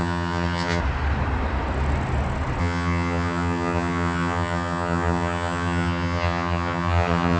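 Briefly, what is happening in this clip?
Steady road traffic noise.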